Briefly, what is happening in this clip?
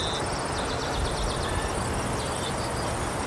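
Outdoor ambience.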